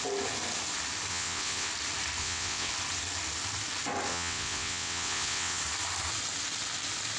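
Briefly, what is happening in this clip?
Grilled meats and sausages sizzling in their fat on a dark tray over a gas burner, a steady hiss as the cheese slices on top melt.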